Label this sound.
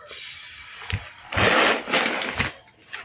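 plastic bag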